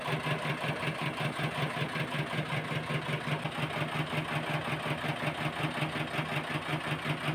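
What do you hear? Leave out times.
A portable rice thresher's small engine running steadily at a fast, even beat.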